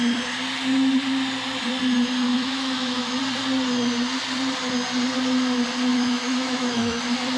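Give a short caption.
Electric motor of concrete-working equipment running continuously with a strong steady hum that wavers slightly in pitch.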